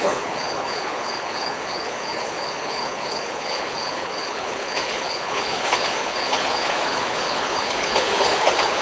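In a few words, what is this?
insects, train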